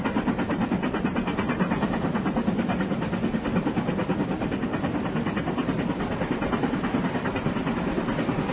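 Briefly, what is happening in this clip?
LMS Stanier Class 5 4-6-0 steam locomotive No. 5305 running.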